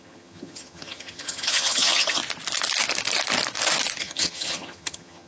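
Foil wrapper of a hockey card pack crinkling and tearing as it is ripped open: a dense crackle that builds about a second in and dies away near the end.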